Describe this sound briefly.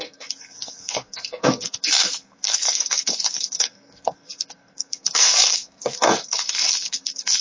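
Shrink wrap, cardboard and foil wrapping being torn and crinkled in irregular bursts as a sealed 2015-16 Upper Deck Black Diamond hockey card box is opened and a foil-wrapped pack is taken out.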